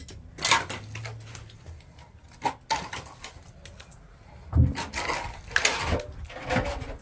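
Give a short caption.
Irregular knocks and clatters of objects being handled.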